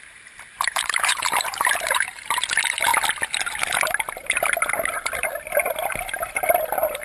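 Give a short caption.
River water gurgling and splashing against a GoPro's waterproof housing as the camera is held at and under the surface of fast current.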